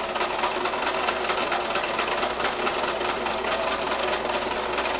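Brother electric sewing machine running at a steady speed, its needle stitching through thick layers of canvas with rapid, even strokes.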